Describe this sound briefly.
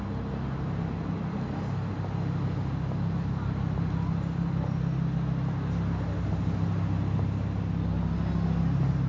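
City street sound: a steady low hum of vehicle engines and traffic, with people talking in the background.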